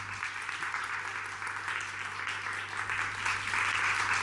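Audience applauding at the close of a talk, the clapping growing louder in the last second or so.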